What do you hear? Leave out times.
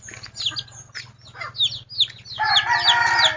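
Backyard chickens.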